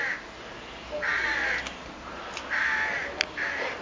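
A bird calling repeatedly: four short calls about a second apart.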